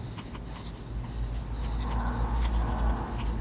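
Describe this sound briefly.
Mechanical pencil scratching on paper in short, light strokes, sketching an outline.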